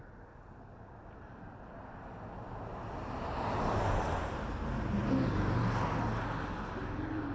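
Highway traffic passing close by: a vehicle's tyre and engine noise swells up over a few seconds, is loudest around the middle, then eases off a little, with a low engine hum in the second half.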